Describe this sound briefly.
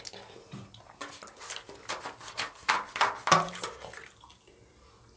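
Fingers mixing rice and gravy on a plate: soft wet squishing with many small clicks of fingertips against the plate.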